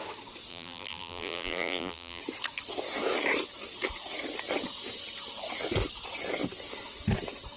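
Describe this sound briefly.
People biting into and chewing watermelon slices, close to a clip-on microphone.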